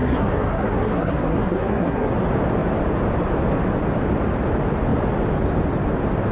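Steady rushing roar of the Yellowstone River and its falls, heard from the canyon rim far above, with faint high chirps a few times.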